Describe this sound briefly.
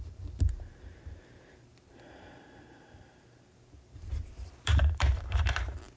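Scattered clicks and light knocks of small objects being handled.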